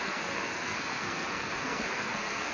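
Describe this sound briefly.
River water flowing: a steady rush of water.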